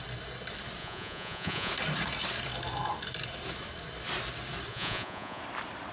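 Camper kitchen faucet running pink RV antifreeze into a stainless steel sink as the winterizer is flushed out of the water lines, with several sharp clinks and clatters over the running water. About four and a half seconds in, this cuts to a quieter steady hiss.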